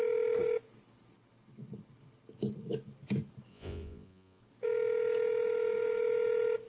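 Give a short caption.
Telephone ringback tone.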